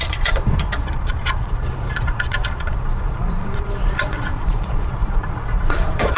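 Small plastic clicks and rattles of a wiring harness plug being handled and pushed onto a factory horn's connector, with a sharper click about four seconds in and a louder knock about six seconds in.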